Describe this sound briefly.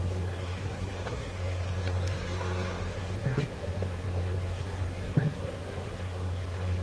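Car interior noise while driving on a snow-covered road: a steady low drone from the engine and tyres, with a few faint clicks.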